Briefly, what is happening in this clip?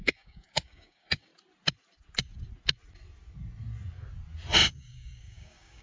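Steel bolo knife blade chopping into a stone block.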